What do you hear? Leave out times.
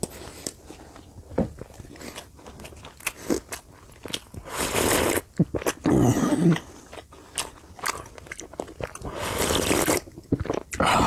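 Close-miked eating of lamb curry and rice by hand: steady chewing with many small wet mouth clicks and smacks.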